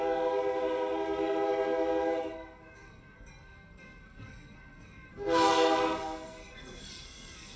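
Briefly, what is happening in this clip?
Diesel freight locomotive's air horn sounding a crossing signal as it approaches: a long blast, a short one, and another long one, the horn a chord of several steady notes.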